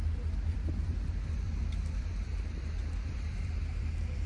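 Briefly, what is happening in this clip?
Loud, steady low rumble on the open deck of a moving car ferry, with wind buffeting the phone's microphone.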